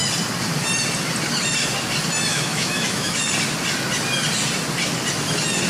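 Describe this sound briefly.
A bird calling in a quick series of short, falling chirps over a steady background hiss.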